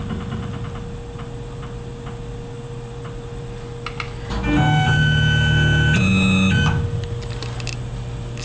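Tormach PCNC 1100 mill's axis stepper motors whining steadily for about two seconds as the table jogs, the pitch stepping up once partway through before stopping, after a few light clicks.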